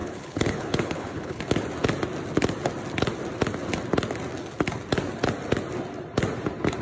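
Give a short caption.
Fireworks going off in quick, irregular succession: many sharp bangs and crackles from aerial bursts overhead.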